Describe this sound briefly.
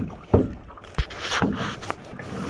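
Paddling in a wooden canoe: irregular paddle splashes and sharp knocks of wood against the hull.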